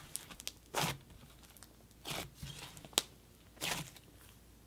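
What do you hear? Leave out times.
Thick, clay-heavy butter cloud cream slime being stretched and pressed by hand, giving short crackles and pops at irregular intervals, a dozen or so in all.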